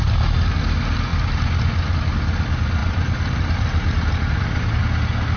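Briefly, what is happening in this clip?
Diesel engine of earth-moving or farm machinery running. It is loud.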